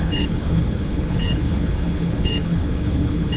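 Bedside hospital patient monitor beeping faintly, one short high beep about every second, over a low steady room hum.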